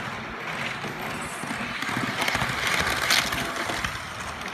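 HO-scale model freight train running by, its metal wagon wheels clattering steadily over the track and rail joints. The clatter grows louder about two seconds in and eases again near the end.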